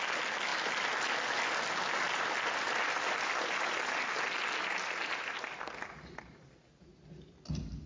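Audience applauding, dying away over the last few seconds. Near the end comes a single low thump as the microphone is handled.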